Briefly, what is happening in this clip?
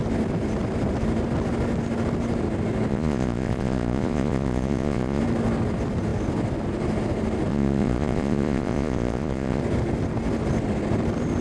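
Steady, dense rushing noise with a constant hum from a Suzuki Burgman 400 scooter's engine, tyres and wind at motorway speed, sped up sixteen times.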